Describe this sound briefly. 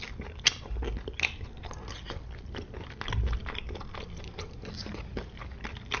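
Close-miked eating sounds: a person biting and chewing deep-fried Korean snacks (twigim) and tteokbokki rice cakes.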